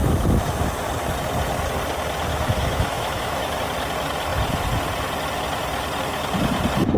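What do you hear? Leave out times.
Scania R440 tractor unit's six-cylinder diesel engine idling, with uneven low buffeting throughout.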